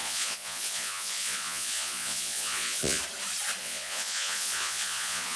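Water running from a handheld shower head and spraying onto a wet cat's fur in a bathtub, a steady hiss, with one short thump about three seconds in.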